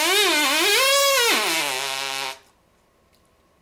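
A trumpeter's buzzed lip tone, with the compression done by the tongue rather than by tightened lips. A loud buzzing note wavers, sweeps up to its highest pitch about a second in, then drops to a low note that is held until it stops sharply about two and a half seconds in.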